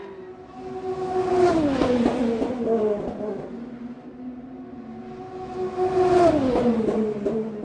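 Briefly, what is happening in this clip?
A montage of race car engines at high revs, passing one after another.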